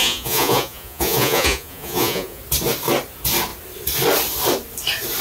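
Hairbrush dragged through long hair in repeated strokes: faint, short scratchy swishes about twice a second.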